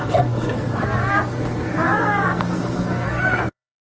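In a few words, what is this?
puppy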